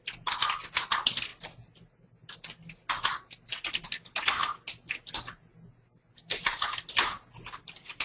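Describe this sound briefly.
Typing on a computer keyboard in quick bursts of keystrokes with short pauses between them.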